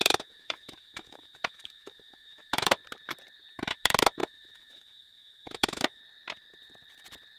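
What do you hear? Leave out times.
More than a dozen sharp knocks and taps at irregular intervals, in loose clusters, over a steady high-pitched whine.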